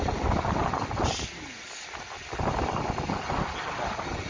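Wind buffeting the microphone: a rough, gusty low rumble that drops away briefly about two seconds in, then returns.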